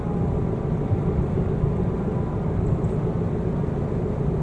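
Wind rumbling on the microphone over a steady low engine drone.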